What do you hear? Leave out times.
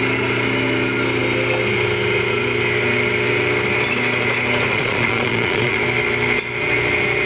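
Vertical milling machine running and cutting metal as the table is fed by hand, a steady hum with a high whine throughout.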